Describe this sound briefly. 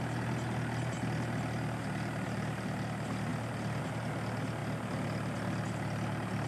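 Mahindra 575 DI tractor's four-cylinder diesel engine running steadily under load while pulling a rotavator through the soil, growing louder as it draws closer.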